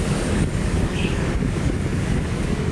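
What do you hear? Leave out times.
Busy street traffic.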